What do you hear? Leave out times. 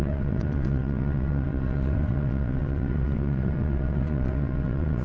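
Airbus A220-300's Pratt & Whitney PW1500G geared turbofans at takeoff thrust, heard inside the cabin through the takeoff run and initial climb. It is a loud, steady rumble with a constant whine running through it.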